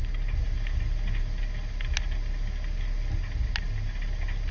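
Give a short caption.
2015 Jeep Wrangler Sport's 3.6-litre V6 running at low revs as the Jeep crawls along a rocky trail.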